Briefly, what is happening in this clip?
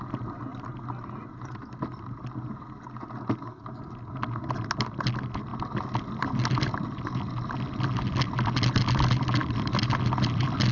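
Mountain bike rolling over a rough dirt and stone track.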